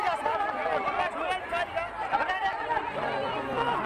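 An agitated crowd of men talking and shouting over one another in a scuffle, many raised voices overlapping with no single voice standing clear.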